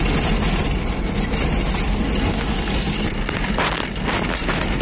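Car driving on a bumpy dirt road, heard from inside the cabin: the engine runs steadily under the noise of the tyres on the dirt, with the body shaking and knocking over the bumps.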